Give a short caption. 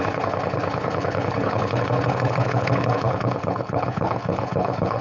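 Sewing machine stitching at speed for machine embroidery.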